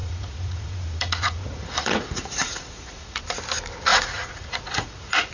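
Hobby knife trimming the edge of a slot in a thin vacuum-formed plastic fairing, then a balsa fin being pushed into the slot to test its fit: a scatter of small clicks and scratches, the sharpest about five seconds in.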